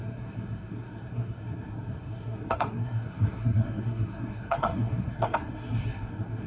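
Computer mouse clicking: four quick double clicks in the second half, over a faint steady hum.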